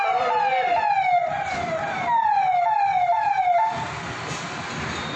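Emergency vehicle siren sounding a quick repeating falling wail, two to three sweeps a second, that cuts off a little over three seconds in. Steady traffic and engine noise carries on after it.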